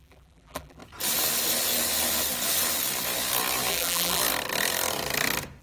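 Milwaukee M12 3/8-inch cordless ratchet running, driving a bracket bolt on a transmission cooler line down until it is snug. It starts about a second in, runs steadily for about four seconds and stops.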